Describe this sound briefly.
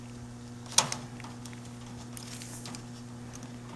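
Steady low hum.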